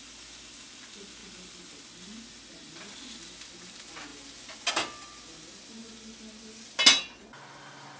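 Sausages and ham sizzling in a skillet, with a metal utensil clanking sharply against the pan twice, about five and seven seconds in, the second the louder. The sound then cuts off abruptly.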